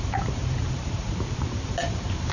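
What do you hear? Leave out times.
A person chewing a mouthful of food with the mouth close to the microphone, with scattered soft clicks and a couple of sharper ones.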